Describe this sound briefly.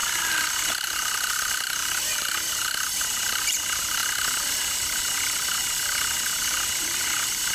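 Mini lathe running with a steady whine while the cutting tool turns the edges of a square dural aluminium block flat, with scattered ticks and brief squeals from the cut.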